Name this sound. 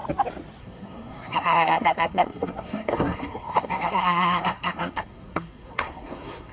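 goose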